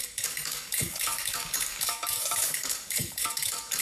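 Quick, even clicks and light clinks, about four a second, with short high notes among them: a percussive intro sound track.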